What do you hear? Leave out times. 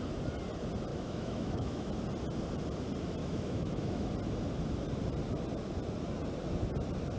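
Steady rush of surf breaking on a sandy beach, mixed with wind buffeting the microphone.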